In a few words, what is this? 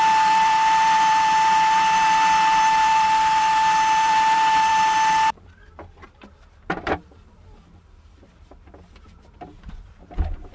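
power tool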